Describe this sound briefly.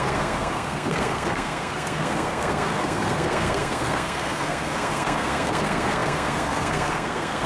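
Car interior while driving slowly: the engine and tyres run steadily on a rough, patched road surface. About half a dozen short knocks and rattles come as the car goes over bumps.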